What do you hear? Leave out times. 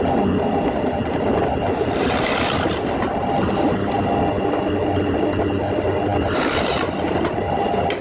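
Drill press motor running steadily, with about four louder surges as the twist bit bores through plywood.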